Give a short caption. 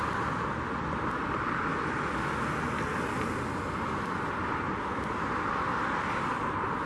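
Steady road traffic, with vehicles passing and the noise swelling several times.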